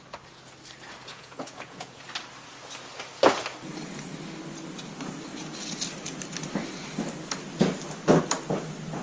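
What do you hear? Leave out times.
Soft rustling and scattered light clicks of gloved hands fitting a new rubber timing belt over the pulleys of an Alfa 145 Twin Spark engine.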